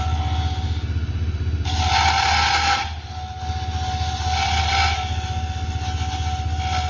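Small benchtop wood lathe running with a steady low hum while a hand-held turning tool cuts detail grooves into a spinning wooden pen blank. The cut comes in several passes, each a hissing scrape with a high steady ring. The loudest pass starts about one and a half seconds in, and two shorter ones follow.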